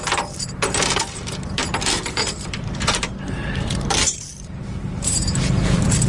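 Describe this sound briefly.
Rollback tow truck's engine running steadily, with chains and metal hardware clinking and rattling against the steel deck as rigging is handled.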